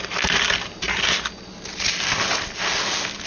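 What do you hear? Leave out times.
Pink moulded cornstarch shapes crushed between the fingers: irregular dry crunches and crumbles, with sharper snaps as pieces break.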